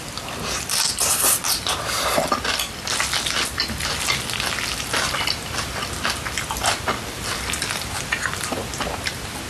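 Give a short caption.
A person chewing food close to the microphone, many short wet clicks and crackles, with chopsticks stirring bibimbap in a glass bowl.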